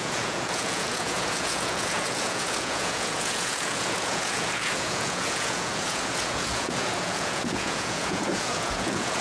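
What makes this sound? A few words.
market ambience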